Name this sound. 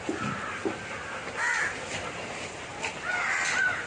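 animal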